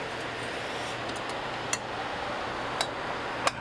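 A few sharp clicks of metal parts knocking together as gas fittings are handled, three in a little under two seconds, over a steady rushing background noise.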